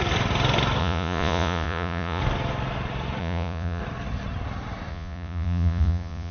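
Coleman 200 minibike's small single-cylinder four-stroke engine running as the bike rides away, fading steadily with distance. A brief low rumble comes near the end.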